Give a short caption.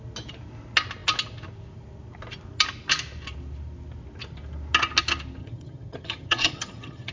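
Ratchet clicks and metallic clinks from a torque wrench and socket tightening the main bearing cap bolts on a 1.3L Suzuki Samurai engine block. The bolts are being snugged up in a criss-cross pattern before final torque.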